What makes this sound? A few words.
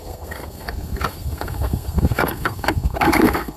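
plant pot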